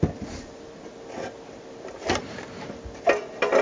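A few faint clicks and light knocks, more of them near the end, from the metal front panel of an Eico 950B capacitor checker being handled and slid out of its cabinet.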